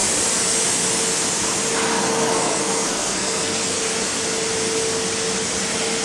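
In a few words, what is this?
machinery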